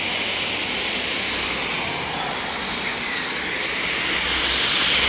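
Road traffic on a wide street: a steady hiss of car tyres and engines, growing louder near the end as a car comes closer. There is a single faint click a little before the end.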